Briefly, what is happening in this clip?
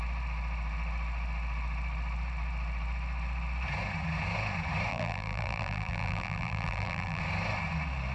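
Engine of a caged racing buggy heard from the cockpit, idling steadily.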